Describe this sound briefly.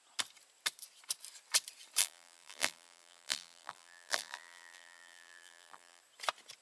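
Bamboo being chopped with a blade.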